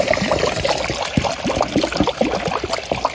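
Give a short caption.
Fuel being poured into a fuel tank, gurgling and splashing in quick, irregular glugs.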